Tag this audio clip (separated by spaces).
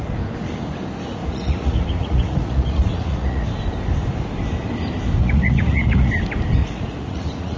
field-recording mudflats nature